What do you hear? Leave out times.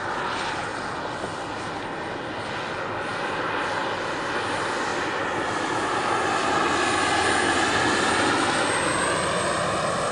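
Turbine-powered scale model Mil Mi-24 helicopter in flight, its turbine whine and rotor sound running continuously.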